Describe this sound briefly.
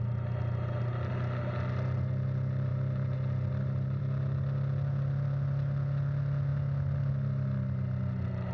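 A vehicle engine running steadily and loudly.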